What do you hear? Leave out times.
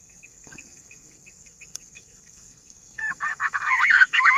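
Green pigeons (punai) calling in harsh rasping notes: three short calls.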